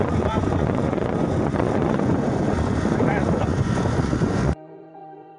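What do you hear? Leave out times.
Wind buffeting a handheld phone's microphone.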